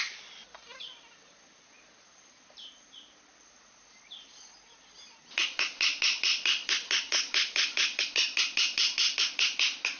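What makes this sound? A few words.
hammering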